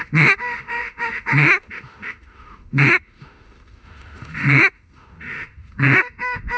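Mallard duck call blown in loud, single hen quacks, five of them spaced a second or so apart, with softer quacks between.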